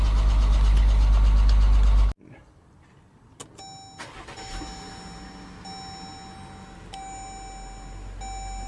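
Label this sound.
car chime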